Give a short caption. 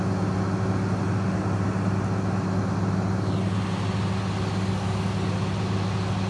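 Fire engine's engine and pump running steadily under load while the deck gun flows, a constant low hum with a steady rushing hiss of water spray over it.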